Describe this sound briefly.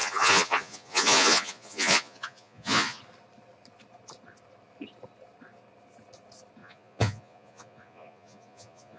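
Plastic wrapper of a pack of 2016 Bowman Draft baseball cards crinkling and tearing as the pack is opened.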